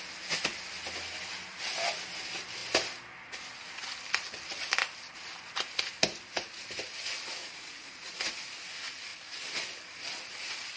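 Thin plastic bag crinkling as hands wrap a ball of dough in it and press it flat, with irregular crackles and soft pats throughout.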